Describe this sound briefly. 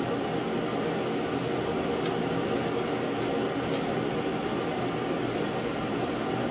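Portable propane heater running with a loud, steady roar. Faint, irregular light clicks of a ratchet turning bolts sit above it.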